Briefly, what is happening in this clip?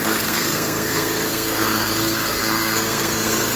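A 1991 MTD 8 hp chipper/shredder running.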